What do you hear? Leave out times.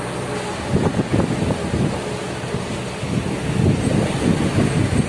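Wind buffeting the microphone of a motorcycle moving at speed, in uneven gusts over a steady rush of engine and road noise.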